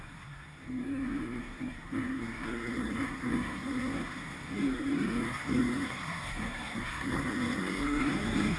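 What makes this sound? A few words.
motorcycle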